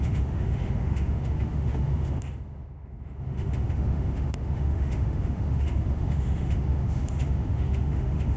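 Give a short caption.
Street traffic: a steady low rumble of city road noise.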